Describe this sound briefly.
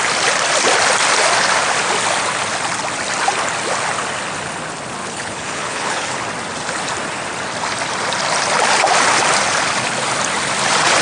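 Soft ocean waves washing up on a beach.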